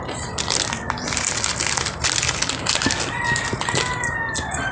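A crunchy sweet-corn flavoured snack being chewed, many sharp crunches in quick succession, with the plastic snack bag crinkling.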